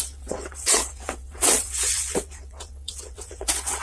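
Cardboard shipping box being pulled open by hand: a few sharp scrapes and tearing sounds of the flaps and packing, with a longer rasp about halfway through.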